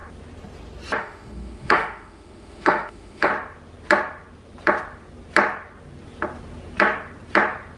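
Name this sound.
knife chopping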